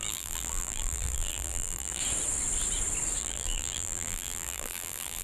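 Steady high-pitched drone of insects, with a few brief rustles near the end.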